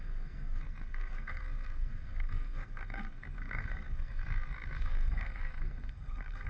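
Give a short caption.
Wind rushing over the onboard microphone of a camera-carrying RC aircraft, with its electric motor and propeller buzzing.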